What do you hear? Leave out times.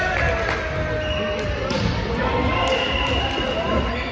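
Indoor volleyball play on a hardwood court: repeated ball hits and bounces.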